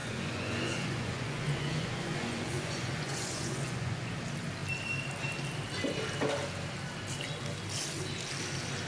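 Water from a hand-held shampoo-basin sprayer running and splashing on hair, over a steady low rumble.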